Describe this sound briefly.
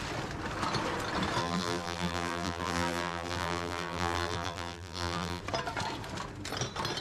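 Reverse vending machines taking in empty plastic bottles and drink cans: the containers clatter and clink as they are fed in and drop through the machine. A few short high-pitched rings come and go.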